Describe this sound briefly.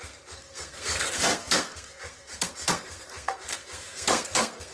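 Power hammer pounding a thin steel sheet, beating a hammered ripple texture into it as the sheet is shifted under the die.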